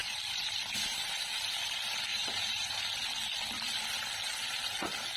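Sliced shallots frying in hot oil in a wok: a steady crackling sizzle, with a couple of sharper pops.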